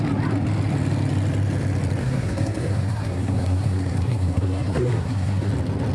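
Sprint car engines idling: a steady, loud, low rumble.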